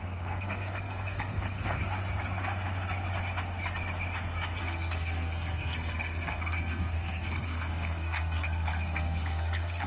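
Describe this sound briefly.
Heavy diesel engines of earthmoving machinery, a bulldozer and dump trucks, running steadily.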